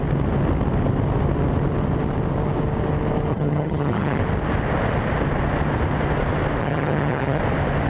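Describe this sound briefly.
Motorcycle engine running steadily under way over a constant rushing noise.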